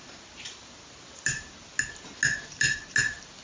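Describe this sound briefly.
Metal fork clinking against a plate while twirling spaghetti: a few light clinks.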